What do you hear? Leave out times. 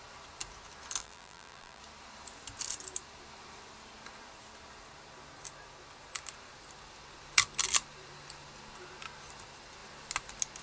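White PolyMax PLA support material being snapped and picked off a 3D print by hand: irregular sharp plastic clicks and cracks, some single and some in quick crackly clusters, over a steady low hum.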